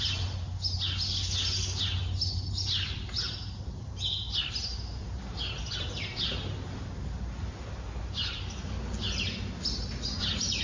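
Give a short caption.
Small birds chirping, many short high calls in quick runs, over a faint low steady hum.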